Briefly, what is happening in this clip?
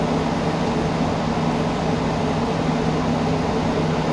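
Steady hum and hiss of room ventilation, unchanging throughout.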